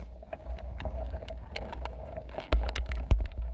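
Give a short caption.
Underwater, heard through a camera's waterproof housing inside a crab pot: a low rumble with a steady hum, and scattered sharp clicks and knocks from crabs crawling over the pot and camera.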